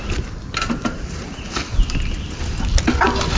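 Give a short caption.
Mountain bike rolling over a dirt trail: scattered knocks and clatter.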